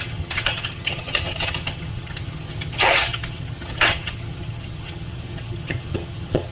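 Clear cellophane bag crinkling and rustling as a small bracelet is slipped into it, with scattered light clicks and two louder crackles a little past the middle.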